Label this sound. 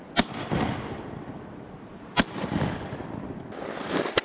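shotgun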